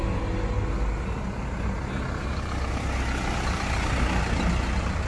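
Truck engine running as the truck drives past close by. The noise swells as it passes, about two and a half to four and a half seconds in.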